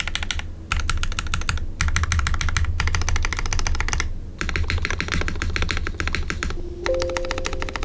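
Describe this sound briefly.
Typing in bursts with short pauses on a CMG TKL v2 mechanical keyboard: lubed Gateron Oil King linear switches in an aluminium full plate on an o-ring mount, with CRP Tulip R4 keycaps and TX clip-in stabilizers.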